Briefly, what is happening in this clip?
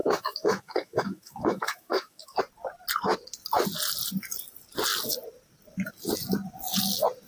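Close-miked chewing: wet mouth clicks and crunches as a slice of raw tomato is eaten.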